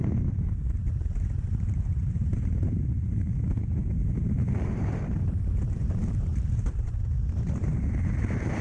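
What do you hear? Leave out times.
Freefall wind buffeting a camera microphone during a tandem skydive: a steady, loud, low roar.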